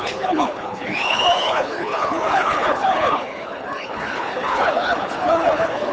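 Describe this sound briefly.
Arena crowd shouting and chattering, many voices overlapping.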